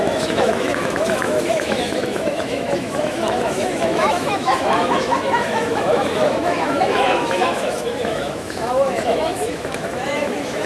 Brussel, Belgium - The restaurants street
Walking into the narrow 'rue des Bouchers', where every house is a restaurant, and where every restaurant is a tourist trap ! At the end of the walk, after the Delirium bar, the Jeanneke Pis, a small baby pissing, but this time it's a girl ! Sound of tourists, clients in the bar and a small dog.
25 August 2018